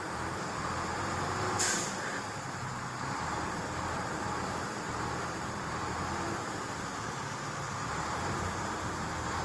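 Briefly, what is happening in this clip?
Dump truck engine running steadily as its hydraulic hoist tips the loaded bed to dump soil.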